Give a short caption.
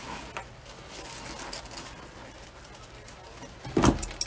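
Ribbon and deco mesh rustling softly as they are handled.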